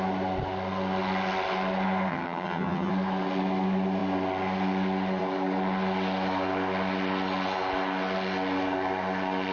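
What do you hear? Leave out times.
IA-58 Pucará's twin Turbomeca Astazou turboprop engines and propellers running on the ground while the aircraft taxis.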